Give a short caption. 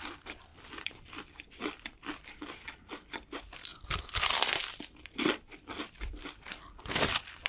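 Close-miked eating of cookie choux pastries.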